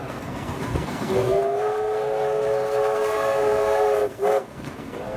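Steam locomotive whistle blowing over the noise of the passing train: one long blast of about three seconds, then a short sharp toot and a brief weaker one near the end.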